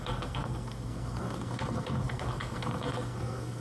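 Typing on a PC keyboard: irregular key clicks in short runs with pauses between them, over a low steady hum.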